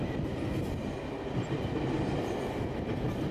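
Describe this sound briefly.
GO Transit bilevel coaches rolling past with wheels clicking over the rail joints.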